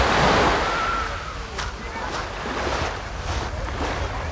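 Small waves washing up onto a pebble beach. The surge is loudest in about the first second, then settles into an uneven hiss of water over the stones.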